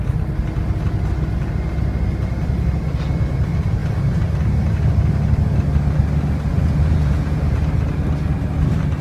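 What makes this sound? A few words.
bus engine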